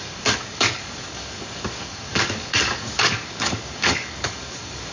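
Tarot cards being handled and drawn from the deck: about nine soft, irregular clicks and taps.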